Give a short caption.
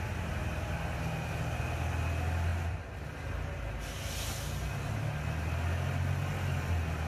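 The engine of a Kaystar 3.5-ton four-wheel-drive off-road forklift running under way, its note rising and falling as the machine drives and turns.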